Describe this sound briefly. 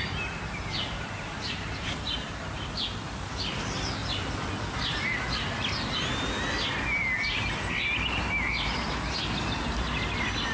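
Small birds chirping and twittering faintly in quick, repeated short notes and little sweeping calls.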